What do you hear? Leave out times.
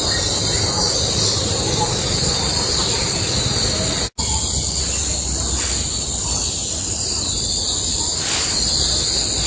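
Steady high-pitched insect chorus over a low outdoor rumble.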